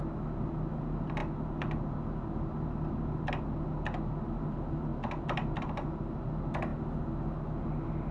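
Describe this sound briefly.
Keystrokes on a TRS-80 Model III keyboard: separate key presses pecked out one at a time.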